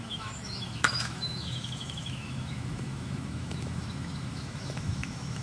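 Outdoor ambience: birds chirping in short trills over a steady low background rumble, with one sharp click about half a second in.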